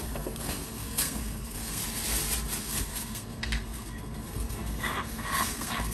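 Tissue paper rustling and crinkling as it is pulled out of a gift bag, in quick irregular rustles.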